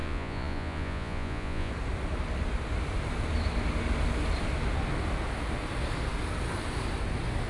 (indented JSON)
{
  "title": "JiangNing Park, Taipei City - Morning in the park",
  "date": "2014-02-27 07:31:00",
  "description": "Morning in the park, Traffic Sound, Environmental sounds, Birdsong\nBinaural recordings",
  "latitude": "25.06",
  "longitude": "121.54",
  "timezone": "Asia/Taipei"
}